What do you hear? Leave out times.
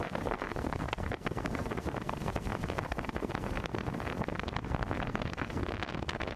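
Wind buffeting the microphone over the engine and road noise of a 1934 Packard driving at speed.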